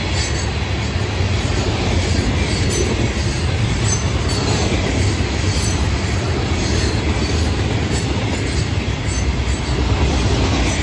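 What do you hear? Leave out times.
Freight train cars rolling past, loaded rock and covered hopper cars: a steady rumble of steel wheels on rail with irregular sharp clicks.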